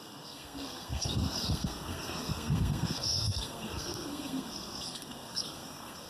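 Birds chirping faintly, with bursts of low rumbling noise on the microphone from about a second and a half to three and a half seconds in.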